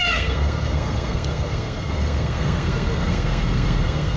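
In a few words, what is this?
peacock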